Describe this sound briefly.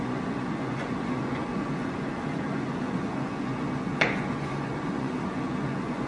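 Ninja 5.2-litre air fryer running its preheat: a steady fan hum with a low whirring tone.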